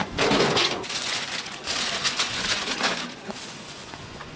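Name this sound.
sizzling food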